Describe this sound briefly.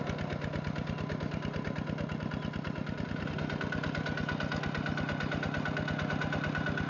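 Kubota RT140 walking tractor's single-cylinder diesel engine running steadily under load as it pulls a disc plough and cage wheels through paddy mud, with a fast, even firing beat.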